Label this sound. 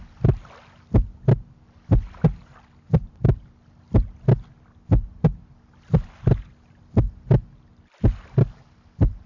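drumbeat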